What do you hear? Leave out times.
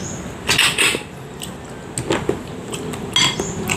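Mouth sounds of eating by hand: sucking, smacking and chewing on shellfish, with sharp clicks and cracks of shell being broken apart, coming in several short bursts. A faint low hum runs underneath.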